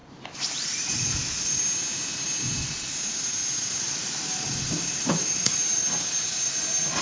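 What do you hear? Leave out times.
High-speed air-turbine dental handpiece spinning: a steady high whine over hissing air.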